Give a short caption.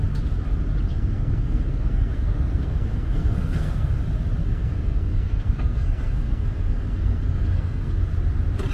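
Street traffic: a steady low rumble of motorbikes and cars.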